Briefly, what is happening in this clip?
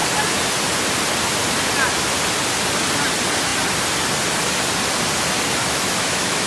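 Steady rushing of white water as a swollen river pours over stepped rock cascades.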